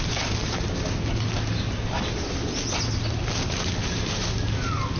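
Light, irregular scuffs and rustles of a Staffordshire bull terrier running and turning on grass after a flirt-pole lure, over a steady low hum. A bird chirps once briefly near the end.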